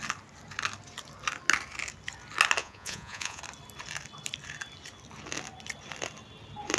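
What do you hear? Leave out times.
Biting and chewing a dry, brittle roasted clay lump held up to the mouth.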